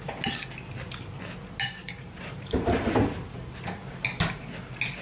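Metal knives and forks clinking and scraping on dinner plates as people eat, with about five sharp clinks and a duller knock about two and a half seconds in.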